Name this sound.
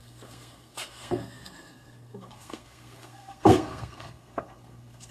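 drill press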